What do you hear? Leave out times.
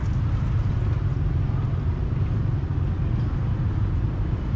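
Steady rumble of street traffic, cars and motorbikes going by.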